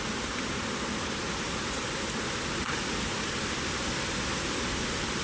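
Steady outdoor background hiss, with one sharp click or knock about two and a half seconds in.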